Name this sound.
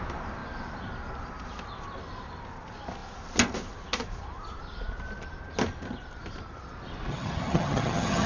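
dumpster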